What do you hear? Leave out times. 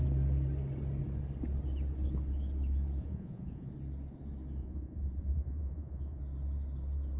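A motor vehicle passing.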